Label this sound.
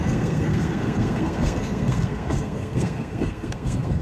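train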